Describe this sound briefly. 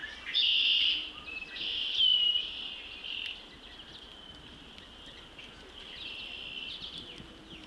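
Songbirds singing.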